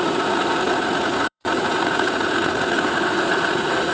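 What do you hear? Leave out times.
CNC milling machine spindle running a 1.8 mm slot drill through a metal mould plate, cutting the flanges: a steady machining whine over dense cutting noise.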